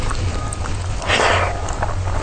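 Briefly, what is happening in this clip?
Close-miked chewing and small wet mouth sounds while eating rice by hand, with fingers squishing rice and dal on a steel plate.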